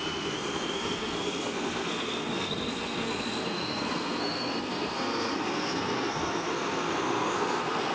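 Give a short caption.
Drone jet engine on a test run, spooling up: a whine with several overtones climbs steadily from a low hum to a very high pitch.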